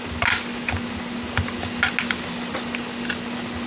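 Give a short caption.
Scattered sharp plastic clicks and taps as thin plastic opening picks are worked into the seam between a Samsung Galaxy S5's glued screen and its frame during prying.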